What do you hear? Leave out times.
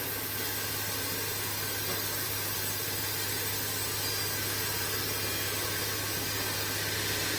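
Homemade sawmill bandsaw running steadily, its blade sawing lengthwise through a large squared timber: a constant low hum under an even hiss of cutting.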